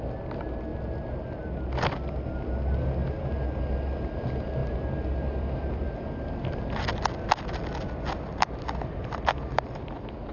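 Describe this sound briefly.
Solowheel electric unicycle's hub motor whining over tyre rumble on asphalt, the whine rising and falling with speed and holding steady at times.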